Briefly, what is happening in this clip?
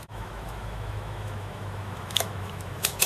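Spring-loaded desoldering pump (solder sucker) being cocked and fired to suck molten solder from capacitor pads on a circuit board: sharp clicks at irregular intervals, a dozen or so.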